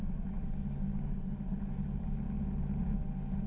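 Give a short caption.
Glastron GS205 bowrider under way at speed: its engine drones steadily, with a low rumble of hull and water noise beneath.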